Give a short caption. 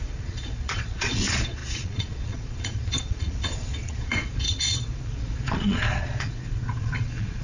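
Screwdriver turning out the screws of a ceiling fan's motor housing: scattered light metal clicks and clinks at irregular moments.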